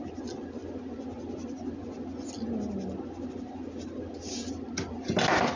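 A pan of ramen with chicken, corn, beans and onions simmering on a stove: a steady low hum with faint scattered ticks. About five seconds in there is a loud, short scrape and clatter, and a small click about a second later.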